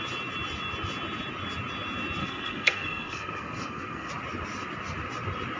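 Steady background hiss and hum with a faint high whine, broken by one sharp click about halfway through.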